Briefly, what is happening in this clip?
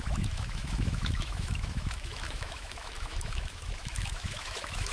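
Small waves lapping and trickling over a flat rock shoreline: a steady splashing hiss of water.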